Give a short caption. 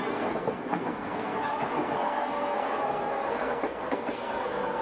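Running sound of a JR East E217-series electric train with a Mitsubishi IGBT-VVVF inverter: a steady rumble of wheels on rail with clickety-clack.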